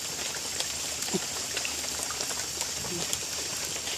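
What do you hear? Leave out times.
Riverbank ambience: a steady high hiss with short falling chirping calls several times, and small scattered clicks as a hooked catfish is handled in wet mud.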